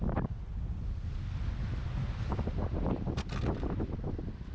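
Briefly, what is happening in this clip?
Wind buffeting the camera's microphone: a loud, uneven rumble rising and falling in gusts.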